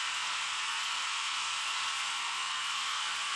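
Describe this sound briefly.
Steady, loud rush of jet engine and airflow noise heard inside an airliner cabin during descent, with a faint whine that drifts slowly in pitch.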